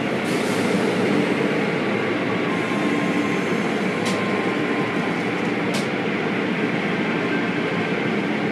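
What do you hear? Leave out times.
Automatic car wash heard from inside the car: a steady rumble of water spray and cloth wash strips sweeping over the glass, with three brief sharp knocks.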